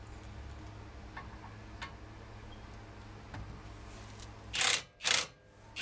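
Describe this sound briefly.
Milwaukee cordless power tool run on the 17 mm bolts holding a front brake caliper, removing them.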